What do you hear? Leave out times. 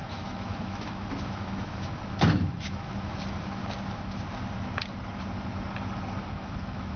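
A vehicle engine idling steadily.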